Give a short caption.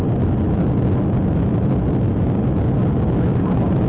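Steady low drone of jet engines and rushing air heard inside an airliner cabin during the climb after takeoff.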